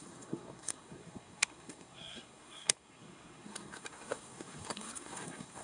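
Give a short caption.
Open-air ambience.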